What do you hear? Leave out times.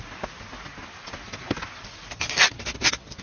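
Irregular scraping and brushing strokes of hand tools worked against a painted wall, with scattered light taps.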